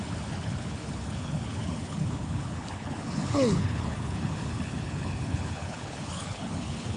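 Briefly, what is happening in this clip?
Freight train of autorack cars rolling past, a steady low rumble of wheels on rails.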